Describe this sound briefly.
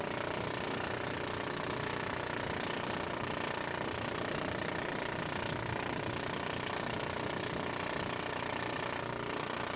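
Small fishing boat's engine running steadily under way, a loud, rapid mechanical clatter.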